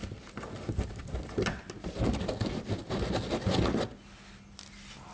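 Plastic wheel-well liner and its screw being worked by hand with a Phillips screwdriver: a run of scraping, crackling and clicking that stops about three and a half seconds in, leaving a faint low hum.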